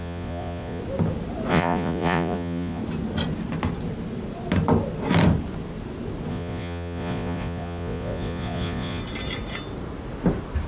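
A yellow-passivated wire handle and its hanging wire knocking and clinking against a plastic tub as it is dipped into rinse water: several sharp knocks a few tenths to a second apart, then a scratchy rattle lasting about a second near the end.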